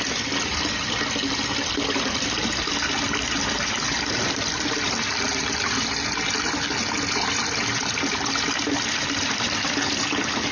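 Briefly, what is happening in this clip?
Steady trickling and bubbling of koi pond water at the surface, full of small popping splashes.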